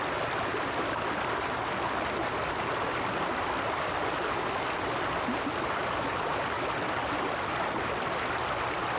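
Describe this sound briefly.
Shallow river rapids rushing and splashing over rocks close by, a steady loud rush of water.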